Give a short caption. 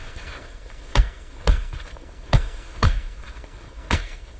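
Wood being chopped.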